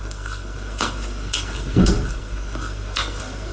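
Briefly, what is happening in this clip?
Close-miked eating of dry, chewy beef jerky.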